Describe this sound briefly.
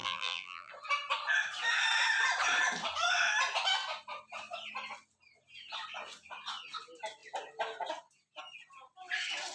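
A flock of chickens clucking, with roosters crowing several times in long loud calls.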